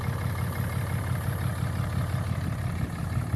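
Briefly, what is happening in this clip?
A 2008 Dodge Ram 3500's 6.7-litre Cummins turbo-diesel inline-six idles steadily.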